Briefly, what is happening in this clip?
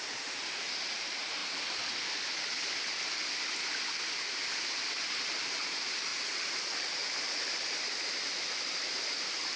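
Water of a small waterfall cascading over and between boulders in a rocky stream: a steady, even rush.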